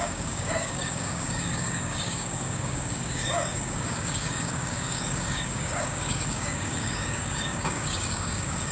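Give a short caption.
Steady high-pitched insect drone, with scattered short low call notes repeating irregularly and a couple of brief high whistled bird notes.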